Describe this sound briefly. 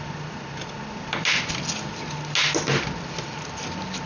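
Gloved hands handling the parts of an opened iPad mini on a table: about five short clicks and taps of plastic and metal with a little rustling.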